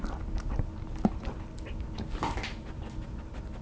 6125 Habitat dr. - Dogs eating bones
Dogs eating bones
CO, USA, 30 January 2013